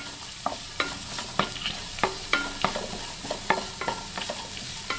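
Wooden spatula stirring and scraping sliced shallots, chillies and curry leaves around a nonstick pan, about two strokes a second, over a steady sizzle of hot coconut oil as turmeric powder fries in it.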